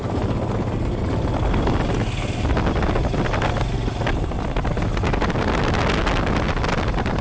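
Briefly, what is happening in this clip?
Motorcycle engine running while riding, with wind rushing over the microphone.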